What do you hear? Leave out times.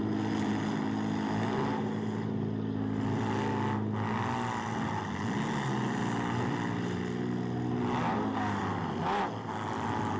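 Several demolition-derby trucks and SUVs running and revving hard together, a loud steady engine drone whose pitch rises and falls as they are driven.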